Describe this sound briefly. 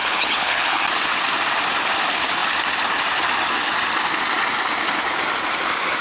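A steady rushing hiss, like flowing water, throughout.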